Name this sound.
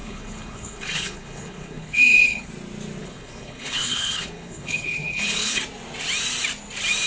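impact driver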